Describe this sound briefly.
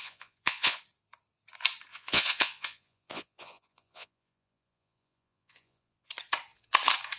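Shotgun shells being drawn from belt caddies and pushed one after another into a pump-action shotgun's magazine tube during loading practice.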